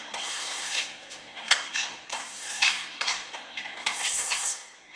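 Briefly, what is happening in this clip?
A powerlifter setting up under a loaded barbell for a squat: repeated clinks and knocks of the bar and plates and shuffling feet, with bursts of hissing noise throughout.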